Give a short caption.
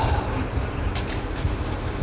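Light handling noises of small gear.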